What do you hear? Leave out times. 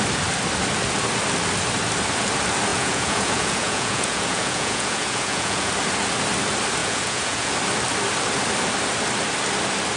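Torrential thunderstorm rain, a steady dense hiss of downpour with raindrops striking the microphone.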